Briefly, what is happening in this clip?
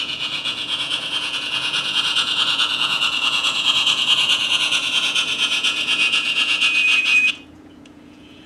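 On30 scale model locomotive with two flat cars running along the track: a rasping whir of motor, gears and metal wheels with fast even ticking, growing louder as the train approaches.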